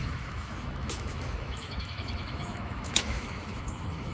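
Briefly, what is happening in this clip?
Shallow stormwater runoff trickling faintly across a waterlogged, muddy yard, with several sharp squelching clicks spaced through it.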